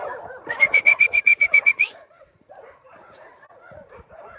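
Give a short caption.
Dogs whining and yelping.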